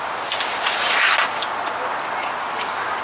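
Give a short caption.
Wet mouth noises of someone biting and sucking on a lemon slice: a few short slurps.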